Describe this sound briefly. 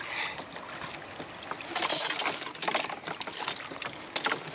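Choppy lake water splashing and lapping around a small boat's pontoon hull, with scattered short clicks and knocks.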